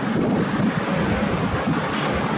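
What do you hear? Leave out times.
Wind buffeting the microphone: a steady, fairly loud rumbling hiss with an irregular flutter in the low end.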